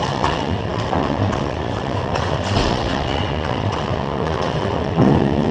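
Hockey game sounds: a steady rumble of skating on the rink with scattered sharp clacks of sticks and puck, and a heavier thump about five seconds in.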